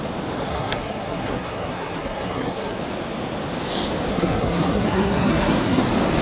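Sea surf washing and foaming over shoreline rocks, swelling louder about two-thirds of the way through.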